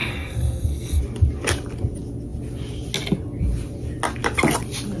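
Handling noise of slime being pressed onto the strings of a child's tennis racket: a few scattered sharp clicks, the loudest about three seconds in and a cluster near the end, over soft low bumps.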